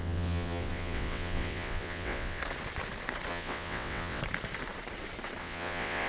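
Skis hissing and scraping over groomed, packed snow on a downhill run, with scattered small clicks. Wind rumbles on the microphone, strongest at the start and easing off.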